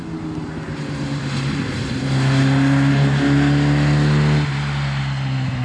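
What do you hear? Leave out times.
Rally car's engine running hard at high revs, its pitch climbing.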